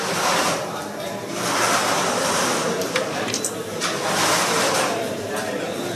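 Indistinct murmur of voices in a large hall, rising and falling, with a few faint clicks about halfway through.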